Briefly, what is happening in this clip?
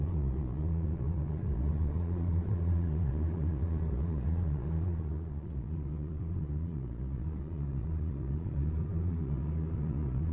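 A car driving at speed.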